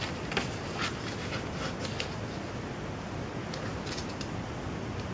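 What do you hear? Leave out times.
A sheet of printer paper being folded and creased by hand.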